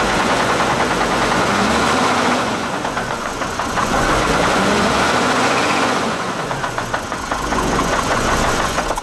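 Hummer H3 engine revved up and down twice, with a rapid knock running through it, then it stalls abruptly near the end, leaving a steady hum. The owner places the knock at the top of the engine rather than the bottom end, and suspects a camshaft position sensor behind the stalling.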